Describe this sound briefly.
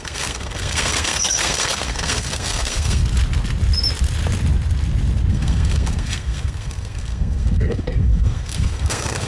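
Wind rumbling on the microphone in open farmland.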